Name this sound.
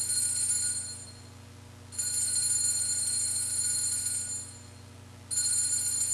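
altar bell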